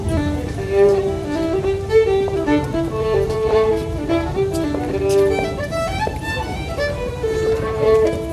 High St, Skipton, UK - Busking